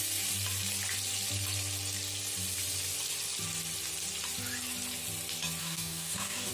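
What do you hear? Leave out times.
Chopped onions dropped into hot oil in a steel kadai.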